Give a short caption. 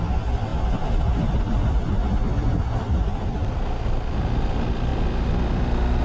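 BMW motorcycle engine running steadily under way, heard from an on-bike camera with heavy wind rumble on the microphone.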